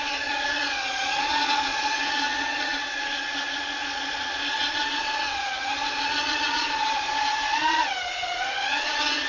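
Emax Tinyhawk 2 Race micro FPV quadcopter's brushless motors and props whining steadily as it hovers, on a test flight after a motor replacement. The pitch wavers slightly, rising and then dipping briefly near the end.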